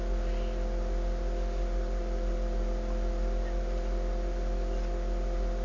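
Steady electrical mains hum with a few constant higher tones over faint hiss, unchanging throughout; the recording setup's background noise, with no other sound.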